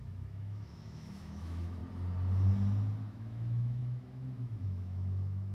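Low engine rumble, its pitch rising a little and settling back, loudest around the middle.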